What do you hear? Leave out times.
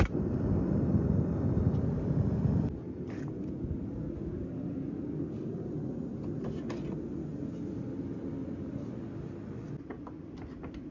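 Hand work on a wooden axe handle clamped in a bench vise: a steady low scraping.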